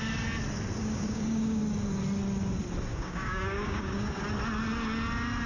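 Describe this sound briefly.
Two-stroke racing kart engine heard from onboard at speed, its note climbing as it accelerates out of each corner and dropping as it brakes for the next, over and over through the lap.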